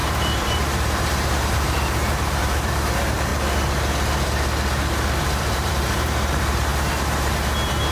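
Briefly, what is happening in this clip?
Heavy fire-truck diesel engine running steadily at a constant speed, a loud low drone.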